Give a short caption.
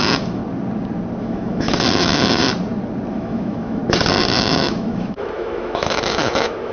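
MIG welder tack- and stitch-welding filler patches into a steel car dash.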